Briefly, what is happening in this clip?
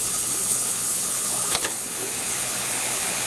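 Steam hissing from a standing steam locomotive over a faint steady low hum.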